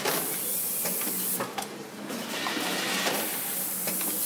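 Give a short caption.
Candy cup filling and labeling line running.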